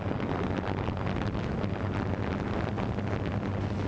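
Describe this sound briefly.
DJI Phantom 2 quadcopter's electric motors and propellers starting up.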